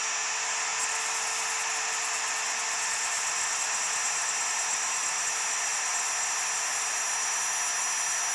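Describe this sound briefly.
CNC router spindle at full speed driving a single-flute end mill through 6061 aluminium plate, a steady high whine over the rasping of the cut as the tool traces the part outline.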